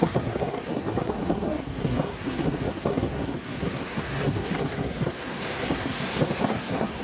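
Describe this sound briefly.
Surf breaking and washing on a rocky shore, with wind buffeting the microphone.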